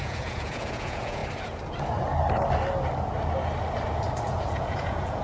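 A damp sponge scrubbing the white rim of a window box with a scrubbing cleanser paste: a soft rubbing that grows a little louder about halfway through, over a low steady background rumble.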